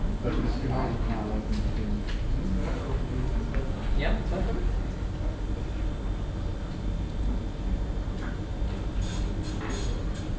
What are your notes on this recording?
bankautomat, kontoauszugdrucker und kundenbetrieb, morgens, soundmap nrw: social ambiences/ listen to the people - in & outdoor nearfield recording